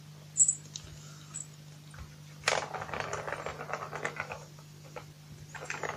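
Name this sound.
cat toy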